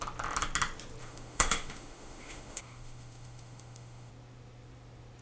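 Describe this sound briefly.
Light clicks and taps of small watch parts and tools being handled on the bench.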